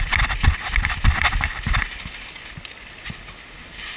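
Running footsteps crunching through deep dry leaves, with heavy irregular thuds and crackle. They stop about two seconds in, and only a few faint rustles and ticks follow.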